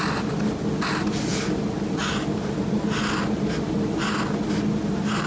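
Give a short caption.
Black Sharpie marker drawing on paper: about a dozen short, quick strokes, each a faint scratch.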